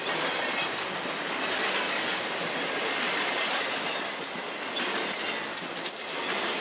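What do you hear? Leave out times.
Intermodal freight train rolling past close by, trailers on flatcars and double-stack container well cars, its steel wheels running steadily over the rails.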